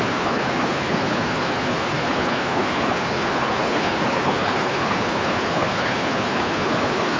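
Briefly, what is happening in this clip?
Steady, even hiss of rain falling.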